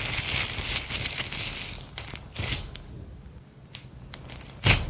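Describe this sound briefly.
Hands squeezing, stretching and poking a thick glitter-and-bead slime: dense, irregular sticky crackles and small pops.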